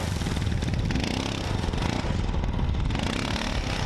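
Honda Rancher ATV engine revving hard as its tyres spin on loose gravel, spraying grit, then running on at speed as it pulls away.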